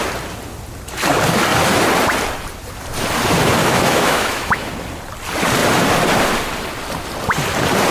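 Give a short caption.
Ocean surf.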